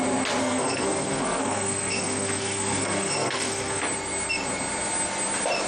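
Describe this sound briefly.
Small induction heating machine running while a steel bar heats red-hot in its coil: a steady high whine over a steady lower hum.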